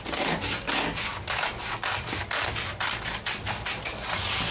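Scissors cutting through brown pattern paper: a faint run of short snips, about two or three a second, following a curved line.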